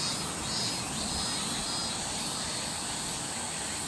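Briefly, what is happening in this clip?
Cicadas singing in chorus: a high-pitched, steady whine with repeated swells of shrill buzzing, starting suddenly.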